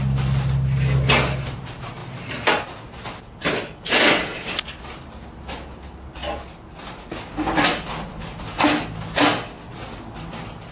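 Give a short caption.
Steel drawer and extension slides of a welding table being pulled out and pushed home: sliding metal rasps and a run of sharp metallic clunks and clacks.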